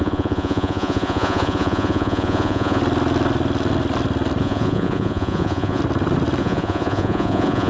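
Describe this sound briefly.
Single-cylinder four-stroke ATV engine running while riding a dirt trail, its note rising and falling with the throttle.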